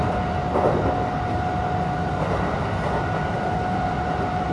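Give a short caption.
Kintetsu 1620 series electric train running, heard inside the motor car.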